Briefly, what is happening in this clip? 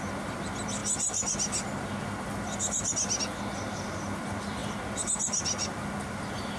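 Carolina chickadee nestlings begging inside the nest box.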